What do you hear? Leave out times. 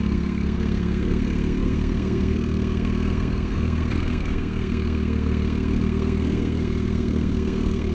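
Go-kart engine running hard, heard from the driver's seat.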